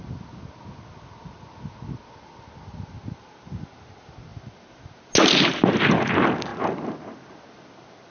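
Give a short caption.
A single shot from a .204 Ruger rifle.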